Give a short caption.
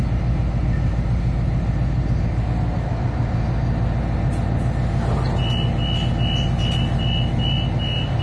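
Diesel engine of a 3000-class diesel-electric railcar droning steadily under power, heard inside the moving car.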